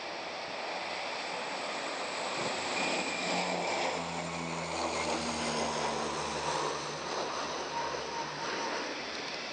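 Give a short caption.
Boeing 757's Rolls-Royce RB211 turbofan engines running as the jet taxis and turns, a loud rushing roar that grows louder.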